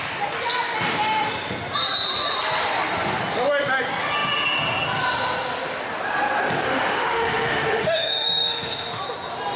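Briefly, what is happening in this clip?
Indoor volleyball play in a gym: the ball being struck and hitting the floor, players calling to each other and spectators talking, all echoing in the large hall. Short high squeaks or whistle tones come several times.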